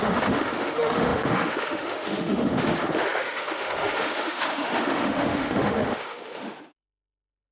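Steady rushing noise of wind and snow while being towed downhill in a ski-patrol rescue toboggan, with scattered clicks and knocks. It cuts off abruptly about six and a half seconds in.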